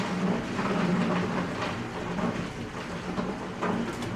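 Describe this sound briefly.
Factory machinery running.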